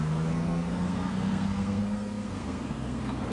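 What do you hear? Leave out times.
Toyota 4Runner's engine and exhaust through a newly fitted MagnaFlow muffler, heard with the windows down while driving: a loud, low, throaty note.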